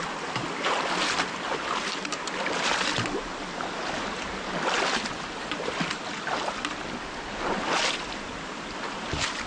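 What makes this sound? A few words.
wading splashes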